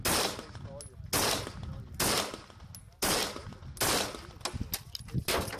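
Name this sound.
rifle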